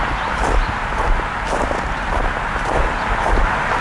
Carpenter Ave, Newburgh, NY, USA - Walking Downing Park
Morning walk through Downing Park in the snow on my way to the grocery store. Zoom F1 w/ XYH-6 Stereo Mic
New York, United States, 29 January 2021, 09:40